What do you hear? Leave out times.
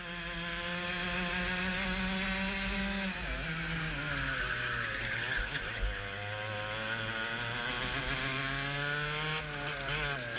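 Racing go-kart engine heard onboard at speed.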